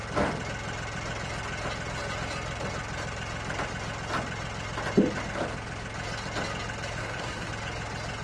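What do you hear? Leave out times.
John Deere compact tractor engine idling steadily.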